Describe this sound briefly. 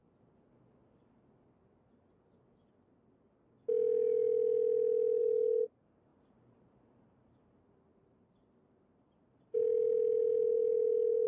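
Telephone ringback tone heard on the caller's end of the line.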